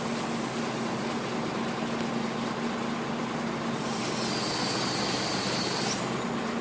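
Hydraulic loader crane with a rotating grab, with a steady engine and hydraulic hum. About three and a half seconds in, a loud high squeal starts and holds for about two seconds, then stops abruptly as the grab moves over the chip bin.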